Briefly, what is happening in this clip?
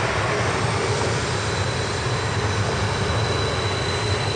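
Electric train running over the elevated concrete railway viaduct overhead.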